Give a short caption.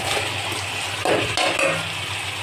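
Spiced onion-tomato masala sizzling in a metal wok.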